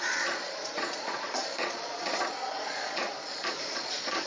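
Plastic spatula stirring a watery curry in a kadhai, scraping and knocking lightly against the pan many times at an uneven pace, over a faint sizzle.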